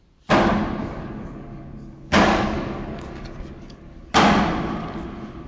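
Three loud bangs from machinery in a wood pellet production line, evenly spaced about two seconds apart, each dying away slowly.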